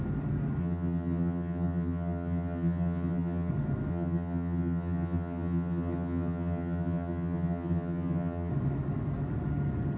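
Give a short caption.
Steady cabin roar of an Airbus A220-300 climbing out after takeoff, from its Pratt & Whitney PW1500G geared turbofans and the rushing air, with a low hum of steady tones.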